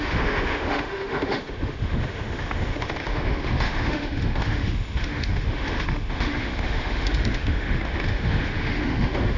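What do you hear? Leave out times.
Mountain bike descending a dirt trail: wind buffeting the microphone over the rumble of the tyres, with frequent knocks and rattles as the bike rides over bumps.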